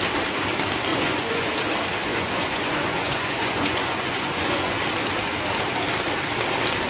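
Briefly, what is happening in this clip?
Steady rain falling, an even hiss with scattered faint ticks of drops.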